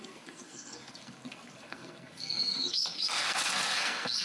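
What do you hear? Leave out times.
Kerosene being poured from a plastic fuel can into a Paseco 26 kerosene heater's tank.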